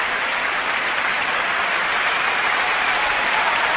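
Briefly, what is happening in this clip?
A large audience applauding steadily.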